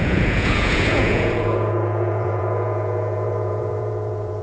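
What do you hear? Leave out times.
A deep, ringing gong tone in the soundtrack, sustained and slowly fading.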